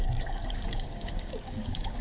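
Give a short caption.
Muffled underwater sound of a scuba diver breathing through a regulator.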